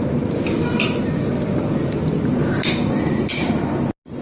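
Glass bowls clinking lightly as they are handled: a small click about a second in, then two sharper clinks close together past the middle, over a steady low hiss. The sound cuts out briefly near the end.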